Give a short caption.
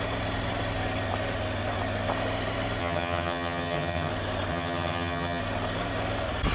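Triumph Tiger 900 Rally Pro's three-cylinder engine running as the motorcycle is ridden along a mountain track.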